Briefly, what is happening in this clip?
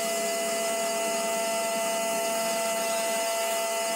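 Electric motor whining steadily at one pitch.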